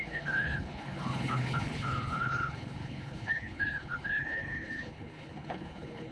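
A person whistling a wandering tune in three short phrases, with a low rumble underneath in the first half.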